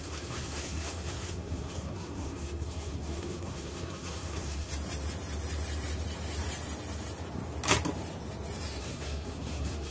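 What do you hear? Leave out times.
Paintbrush rubbing and stirring paint on a polystyrene foam palette: a faint, continuous scratchy rubbing over a steady low hum.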